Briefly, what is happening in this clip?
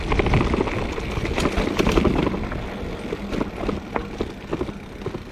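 Trek Fuel EX 5 full-suspension mountain bike riding over a rough dirt trail: steady tyre and wind noise on the microphone, with frequent clacks and rattles as the bike takes bumps.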